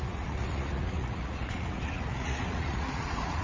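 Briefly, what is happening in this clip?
Steady low rumble of road traffic and outdoor background noise.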